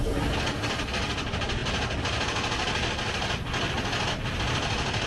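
Big Thunder Mountain mine-train roller coaster running along its track, heard from aboard the train: a steady rumble and rattle of the wheels on the rails.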